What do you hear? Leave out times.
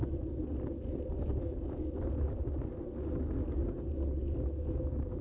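Steady wind rumble on a GoPro's microphone, mixed with road noise from a bicycle rolling over cracked, patched asphalt.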